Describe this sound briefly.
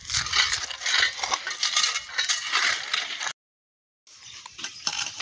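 Masons' steel trowels and a shovel scraping and clinking on wet mortar and concrete: a busy run of short scrapes and taps.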